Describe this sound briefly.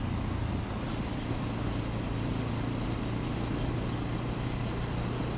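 Motorcycle engine running steadily while riding, over a constant rush of road and wind noise; the engine note shifts slightly a few times as the throttle changes.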